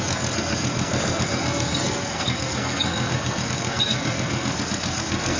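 Tracked mobile belt conveyor running with a steady mechanical hum while its boom is moved, with several brief high squeaks in the second half.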